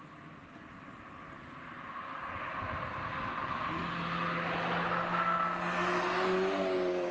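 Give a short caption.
Several cars driving past one after another through a bend, engines revving up and dropping back at gear changes as they accelerate.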